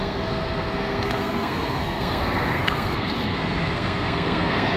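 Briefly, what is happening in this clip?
Boeing 737 MAX's CFM LEAP-1B turbofan engines running as the airliner flies past low on approach, with a steady whine over the engine noise.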